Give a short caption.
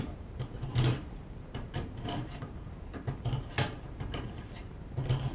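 Sharpening stones on the guide rods of a clamped knife sharpener, stroked along both sides of a Gerber multi-tool's knife blade to polish the edge. Repeated scraping strokes in irregular runs, with brief pauses.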